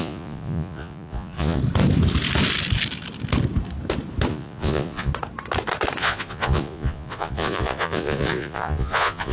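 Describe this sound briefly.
Aerial fireworks display: shells banging and crackling, first in scattered bursts.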